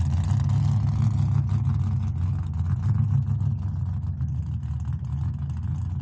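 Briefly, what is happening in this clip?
A cart being pulled along a floor.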